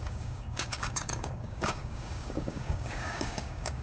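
Light clicks and taps of a plastic polish jar and its lid being handled, with a run of quick clicks about a second in and one sharper knock just before two seconds.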